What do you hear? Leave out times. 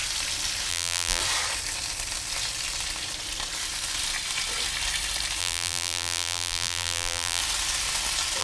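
Spinach and bacon sizzling in hot oil in a frying pan, the spinach wilting in the water left on it from washing. A wooden spatula stirs and turns the leaves, with occasional light taps against the pan.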